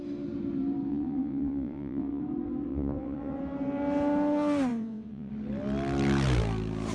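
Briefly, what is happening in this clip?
Several petrol motorcycles pass at high revs one after another, each engine note dropping in pitch as it goes by.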